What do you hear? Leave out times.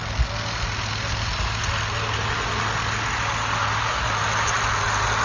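Model 2-8-0 steam-outline locomotive and its coaches rolling on garden railway track, the running noise of wheels on rails growing louder as the train comes closer, over a steady low hum.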